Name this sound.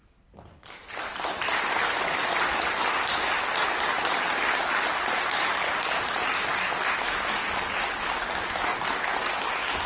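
audience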